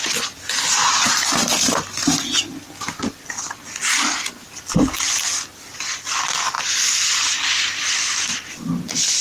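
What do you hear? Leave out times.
Tarot cards being drawn from the deck and slid and laid down on a carpet for a four-card spread: a quiet, irregular run of card swishes and flicks with a few small taps.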